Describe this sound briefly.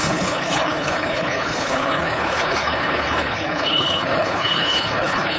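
Forklift running, its engine and hydraulics giving a steady drone while it handles drums.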